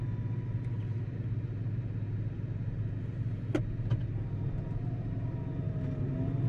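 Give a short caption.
Tractor engine running steadily, heard from inside the cab, with a few sharp clicks.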